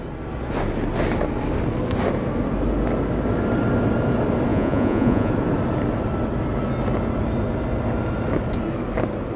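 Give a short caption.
Heavy-duty tow truck's diesel engine running, heard from inside the cab.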